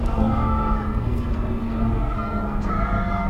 Towcester, UK - british motorcycle grand prix 2022 ... moto two ...
british motorcycle grand prix 2022 ... moto two free practice three ... dpa 4060s on t bar on tripod to zoom f6 ...
6 August 2022, ~11:00